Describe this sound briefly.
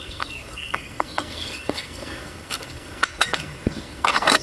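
Woodland birdsong, several birds chirping on and off.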